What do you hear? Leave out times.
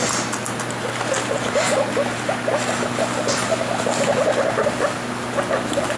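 Guinea pigs munching lettuce leaves.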